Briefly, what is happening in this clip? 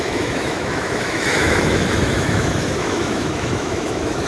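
Surf breaking and washing over a rocky shore in repeated surges, with wind gusting over the microphone.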